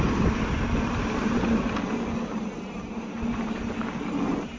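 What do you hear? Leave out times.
Electric mountain bike ridden along a dirt singletrack: wind rushing over the microphone and tyres running on dirt, with a few sharp knocks from the bike over bumps.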